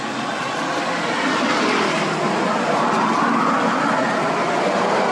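Traffic noise from a passing vehicle: an even rushing sound that swells about one and a half seconds in and holds, with faint bird chirps over it.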